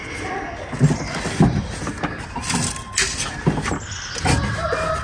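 Ignition parts on an old truck's distributor clicking into place: one sharp snap right at the start and another about three seconds in, with soft knocks of hands working among the wires between.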